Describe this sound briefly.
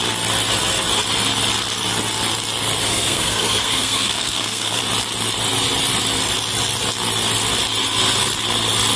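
Four-stroke brush cutter with a nylon-line trimmer head running at high revs while cutting grass, with a steady high whine.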